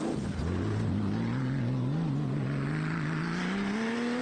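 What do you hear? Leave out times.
Off-road race buggy's engine revving loudly as it is driven through corners on dirt, its pitch climbing and dropping again and again as the driver accelerates and lifts off.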